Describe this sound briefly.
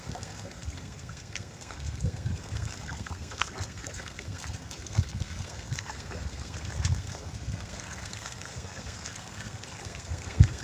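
Seaside ambience on a rock breakwater: gusty wind rumbling on the microphone over water lapping and trickling among the rocks.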